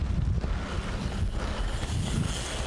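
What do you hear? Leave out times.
Wind buffeting the microphone of a camera on a moving bicycle: a steady low rush.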